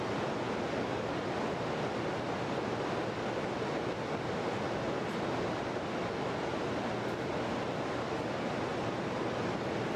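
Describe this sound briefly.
Steady, even rushing noise with a faint low hum and no distinct events: the constant background roar of a large assembly hall.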